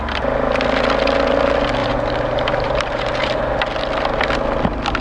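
Honda Africa Twin motorcycle engine running steadily under way. Its note steps up about half a second in and then holds. Scattered sharp taps of raindrops fall across it.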